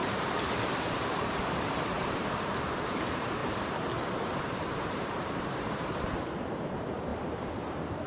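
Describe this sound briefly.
Loud, steady rushing of the South Mowich River, with no breaks or distinct strokes.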